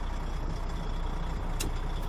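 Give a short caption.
Truck tractor's diesel engine idling steadily.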